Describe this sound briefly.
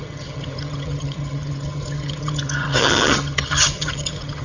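Close-up eating sounds of cold noodles: wet mouth clicks and chewing.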